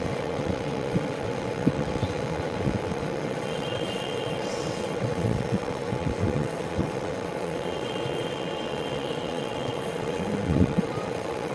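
Steady background hum with an even rushing noise, a couple of faint brief high tones, a short hiss about four and a half seconds in, and a soft knock near the end.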